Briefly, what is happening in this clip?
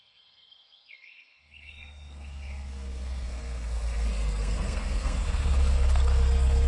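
Suzuki Jimny SUV driving up and drawing near.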